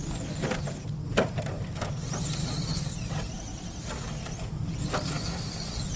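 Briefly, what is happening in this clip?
Electric motor and geared drivetrain of an Axial SCX10 RC crawler whining, rising and falling in pitch as the throttle comes on and off, with several sharp knocks as the truck bumps over roots and tumbles.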